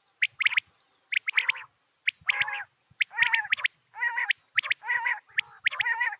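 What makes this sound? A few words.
quail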